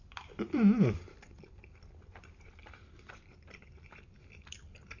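Close-miked chewing of a mouthful of spicy rice with egg and melted gouda cheese: quiet, wet mouth clicks and smacks. A short falling hum of voice comes about a second in.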